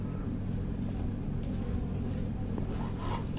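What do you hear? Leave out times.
Bangles clinking lightly now and then on the wrist of hands pleating momo dough, a few scattered sharp clicks over a steady low hum.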